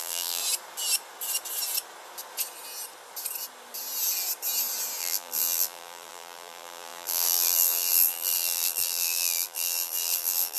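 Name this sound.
nail drill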